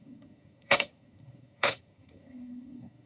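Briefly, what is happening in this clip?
Australian $1 coins clinking against one another as they are handled and sorted.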